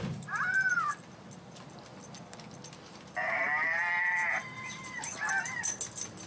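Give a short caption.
A toy ball that plays recorded farm-animal calls, set off as the dogs nudge it: several short calls.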